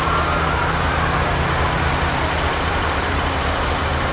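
Steady low rumble of a long column of fire trucks and pickups driving past in a parade. A faint siren wail sounds in the background and fades out within the first second or two.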